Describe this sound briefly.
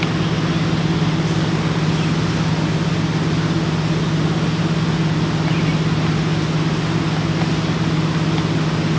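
A steady, low motor hum at a constant pitch, over a faint even hiss.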